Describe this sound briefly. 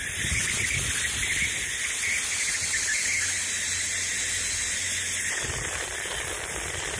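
Laser marking machine engraving a stainless steel plate: a steady high hiss with a faint squeal, swelling and easing a little as the beam works.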